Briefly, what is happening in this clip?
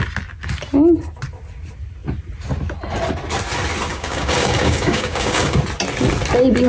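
Soft plastic packet of wet wipes crinkling and crackling as it is handled and a wipe is pulled out.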